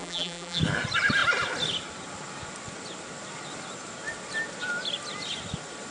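A horse whinnies once, about half a second in, a quavering call lasting about a second.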